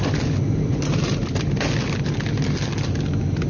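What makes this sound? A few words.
plastic packaging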